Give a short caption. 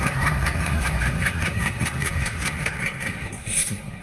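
Passenger train running at speed: wheels clattering rapidly over the rail joints over a steady rumble.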